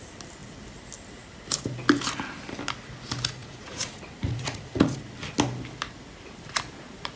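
Thin plastic protective liner, just peeled off a hydrogel screen protector with a card, crinkling and clicking as it is handled. The light crackles and taps start about one and a half seconds in and come in an irregular cluster until near the end.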